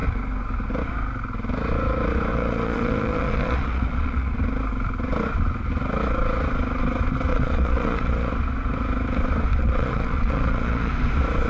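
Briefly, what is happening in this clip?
Dirt bike engine running steadily on a rough downhill trail.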